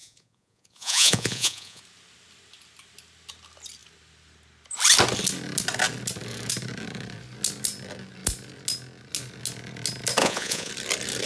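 Two Beyblade Burst tops launched into a plastic stadium about four and a half seconds in, then spinning and scraping across the stadium floor with many sharp clacks as they strike each other and the walls. A short rasping noise comes a second in, before the launch.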